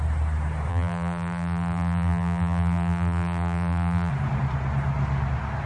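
A steady low mechanical drone, its pitch stepping up about half a second in and holding, over a steady hiss.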